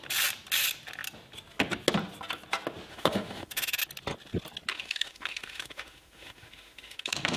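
Hand ratchet and socket clicking as it loosens the small 10 mm bolts holding the ignition coil packs, in runs of quick clicks with short pauses between, quieter near the end.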